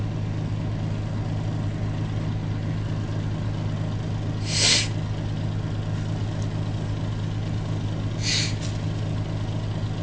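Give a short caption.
Isuzu Erga Mio city bus's four-cylinder diesel engine idling steadily with the bus at a standstill, heard from inside the cabin.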